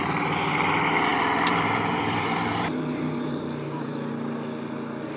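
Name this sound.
motorboat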